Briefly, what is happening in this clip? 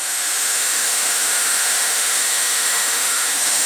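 Corded electric drill boring holes through a wooden plank, run in three bursts. Each time the trigger is let go the motor spins down with a falling whine. A few knocks come in the short pause between the first two bursts.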